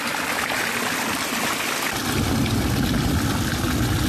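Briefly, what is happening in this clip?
Water gushing from a pipe outlet and splashing onto a stretched mesh net in a steady rush.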